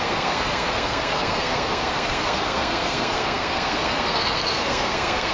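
Steady rush of river water flowing over a shallow riffle, an even hiss with no distinct events. A brief faint chirp comes about four seconds in.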